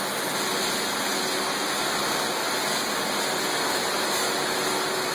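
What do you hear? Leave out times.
Cassava starch plant machinery running steadily. First a steady motor hum with frequent small knocks as cassava roots feed into the hopper.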